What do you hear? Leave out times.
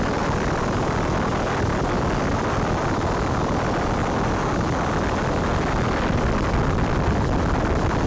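Cessna 172's piston engine and propeller running steadily in flight, heard from inside the cabin as a loud, unbroken drone.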